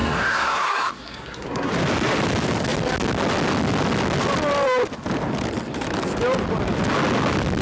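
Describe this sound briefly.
Heavy wind rushing over the microphone of the camera mounted on a Slingshot reverse-bungee ride's capsule as it is catapulted skyward and bounces.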